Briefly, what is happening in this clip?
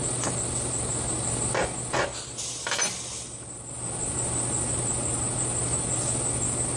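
TIG welding tacks on a steel sprocket.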